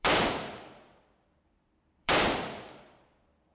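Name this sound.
rifle gunshot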